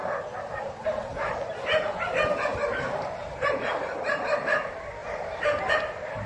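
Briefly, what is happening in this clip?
A dog barking and yipping, in quick runs of short barks.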